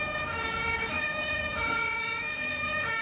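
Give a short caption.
German two-tone emergency sirens (Martinshorn) from fire engines and an ambulance on an emergency run, switching steadily between a high and a low note over road traffic noise. The sirens come up out of the traffic noise and grow clearer.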